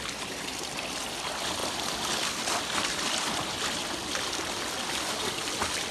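Swimming-pool water splashing and churning as a swimmer kicks along the surface, a steady rush of water with scattered small splashes.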